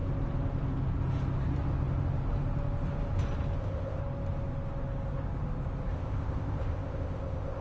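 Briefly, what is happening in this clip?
Inside a moving MAZ-103 city bus: the engine running with steady road and tyre noise.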